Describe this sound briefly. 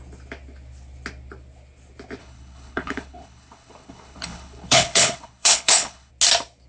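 Sharp metallic taps on a small table-fan motor.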